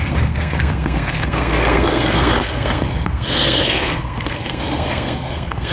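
Footsteps through grass with the rustle of a hand-held phone being carried, and one sharp click about three seconds in.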